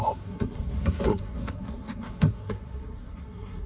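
A short two-tone chime from a Tesla's cabin speakers, lasting about a third of a second, most likely the alert as Full Self-Driving Beta disengages. A steady low cabin hum runs under it, with a few light clicks.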